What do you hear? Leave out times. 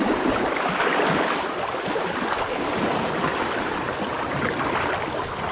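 Lake waves crashing on the shore.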